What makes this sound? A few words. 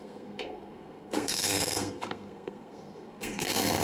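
MIG welder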